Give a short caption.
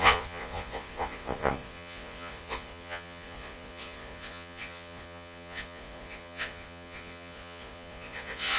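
Small clicks and light metallic clatter of tools and switch parts being handled while cleaning the push-button switches of a vintage tube console radio.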